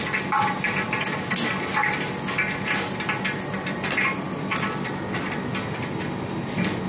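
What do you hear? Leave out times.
Hot oil sizzling and crackling in a large wok as deep-fried chicken pieces are lifted out with a wire strainer and tongs, with sharp metal clinks of the utensils against the wok.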